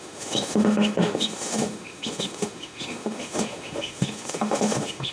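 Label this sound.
duckling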